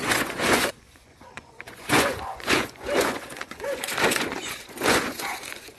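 Leafy garden vegetables rustling and crackling as they are handled and broken off, in irregular bursts.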